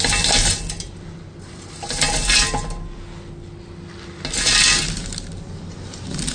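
Dry grains and nuts pushed by hand off a steel plate, falling into a stainless steel mixer-grinder jar with a rattling, clinking rush, in four short pours about two seconds apart.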